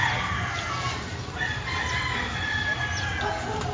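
Chickens calling faintly, with several drawn-out crowing calls from a rooster, over a low steady background.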